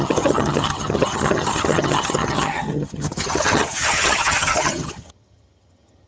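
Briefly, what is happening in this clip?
Footsteps crunching through snow, a dense run of crisp crunches.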